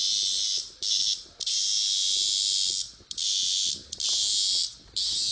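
Large cicada held in a small dog's mouth, giving its loud, high-pitched distress buzz in stretches of about a second broken by short pauses. Low scuffling knocks from the dog run underneath.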